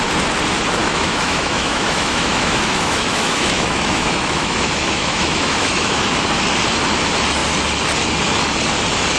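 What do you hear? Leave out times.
Steady road and traffic noise inside a road tunnel, heard from a moving vehicle: tyre and engine noise echoing off the tunnel walls.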